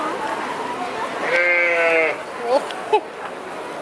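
A sheep bleats once, a wavering call lasting just under a second, about one and a half seconds in.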